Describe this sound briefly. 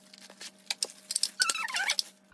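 Small cardboard box being handled and opened.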